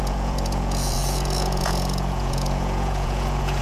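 Boat engine running steadily at trolling speed, a continuous low drone, with the hiss of churning wake water behind the stern.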